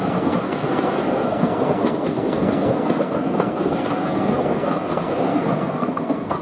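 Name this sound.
steam train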